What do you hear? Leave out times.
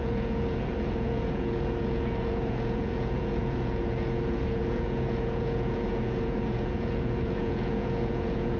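Friendship ferry boat under way, its engine running at a steady, even drone with a few constant hum tones.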